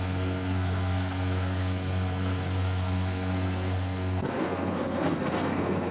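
A small boat's motor running steadily under way, with the rush of wind and water as the boat moves. About four and a half seconds in, the steady engine note drops away and a rougher rush of water and wind takes over.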